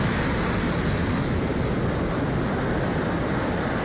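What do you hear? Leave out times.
Steady rushing of surf on a beach.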